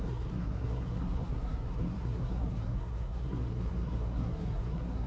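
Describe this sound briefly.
Steady drone of a truck's engine and tyres on a wet highway, heard from inside the cab, with a low rumble and a few faint steady hums above it.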